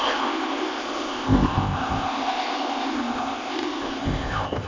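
A motor running with a steady hum, and wind rumbling on the microphone; the hum fades away near the end.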